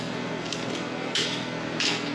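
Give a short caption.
Hand tools (clamps, pliers, a wire brush) clanking as they are set into the steel drawers under a welding table, with drawers sliding and knocking, in scattered sharp clanks. A steady low hum runs underneath.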